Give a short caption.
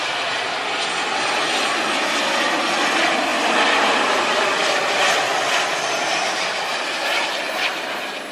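Jet airliner landing.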